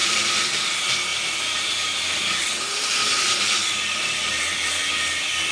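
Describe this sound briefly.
Corded angle grinder cutting through the weld on a transformer's steel lamination stack, a grinding screech over the motor's whine. The whine sags in pitch each time the disc is pressed into the cut and climbs back when it is eased off, several times over.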